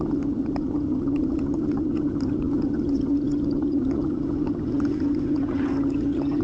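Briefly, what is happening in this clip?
Strong wind buffeting the microphone of a camera on a moving bicycle.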